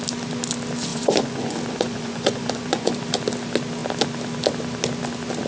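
Stretchy slime being poked and pressed with fingertips, giving a run of faint small clicks and pops about three a second, one a little louder about a second in.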